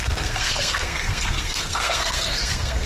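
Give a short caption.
Water sloshing and splashing in a plastic bucket as pieces of goat meat are washed in it by hand, in irregular bursts of splashes.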